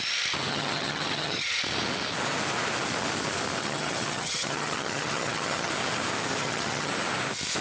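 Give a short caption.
Electric angle grinder with an abrasive disc grinding rust off a steel tin-snips blade.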